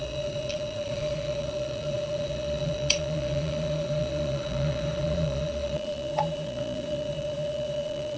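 A steady electrical hum with a thin, constant high tone over it, and two faint clicks, one about three seconds in and one about six seconds in.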